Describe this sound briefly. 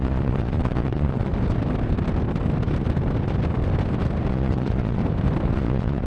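Loud, even rush of wind and water noise on the microphone as a bass boat runs across the lake under its outboard.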